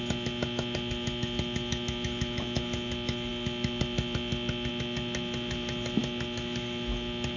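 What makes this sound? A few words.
paint brush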